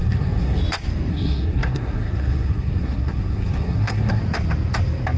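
Toyota Innova's plastic wheel cover being pressed and slapped by hand onto the wheel: a series of sharp plastic clicks and taps, coming quicker in the second half as its clips snap into place.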